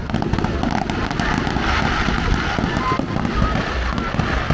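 Fireworks going off in rapid succession: a dense run of sharp crackling pops and bangs, many each second.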